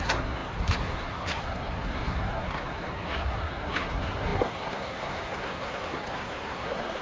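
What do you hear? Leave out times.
A shallow creek running and trickling over gravel, a steady rush of water.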